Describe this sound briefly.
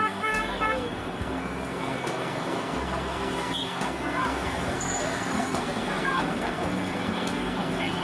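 Busy road traffic of cars and motorbikes with crowd chatter.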